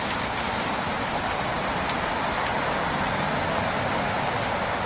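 Steady hum of city road traffic, cars passing along a street.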